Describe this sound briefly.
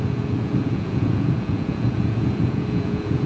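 Steady cockpit rumble of a Cessna Citation M2 taxiing, its two Williams FJ44-1AP-21 turbofan engines running.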